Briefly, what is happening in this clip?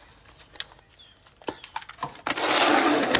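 Toy train rattling fast down a wooden track.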